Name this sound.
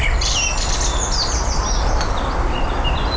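bird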